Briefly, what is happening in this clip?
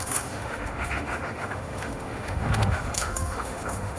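Dogs at play, a Sheepadoodle among them: panting and scuffling.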